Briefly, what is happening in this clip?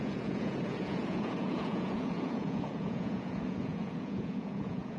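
Kawasaki-built Boeing 929 jetfoil Rainbow Jet under way: a steady rush of its gas turbines, waterjets and water, with wind on the microphone.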